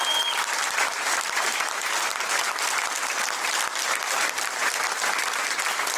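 A large audience applauding: dense, sustained clapping from many hands. A high held tone over the clapping stops under half a second in.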